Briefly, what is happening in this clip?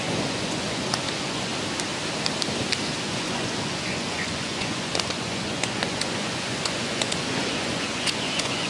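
Wood fire burning under a clay pot: a steady hiss with frequent sharp crackles and pops from the burning sticks.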